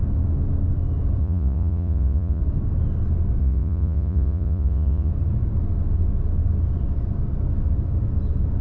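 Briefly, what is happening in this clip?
Steady low drone of a car ferry's engines running, a deep hum with a few steady tones on top.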